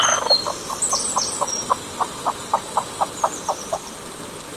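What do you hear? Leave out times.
Chicken hen giving a loud squawk.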